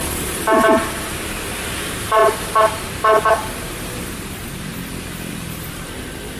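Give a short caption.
Short toots of a vehicle horn.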